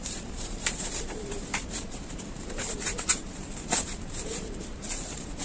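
Scissors cutting through folded colour paper: faint, irregular snips with light paper rustling as the sheet is turned.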